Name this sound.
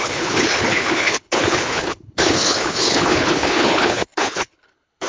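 air blow gun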